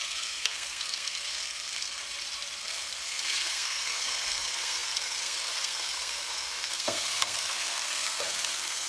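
Seasoned chicken thighs sizzling in hot olive oil in a nonstick skillet as they are laid in one by one; the sizzle grows louder about three and a half seconds in as more pieces go into the pan. A few light clicks are heard over it.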